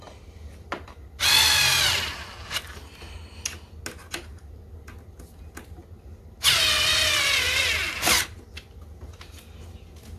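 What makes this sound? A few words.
cordless screwdriver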